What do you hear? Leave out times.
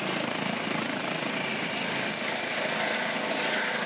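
Eurocopter EC135 helicopter taking off.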